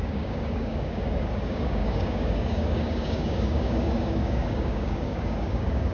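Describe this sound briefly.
Steady outdoor city ambience: an even low rumble with no distinct events.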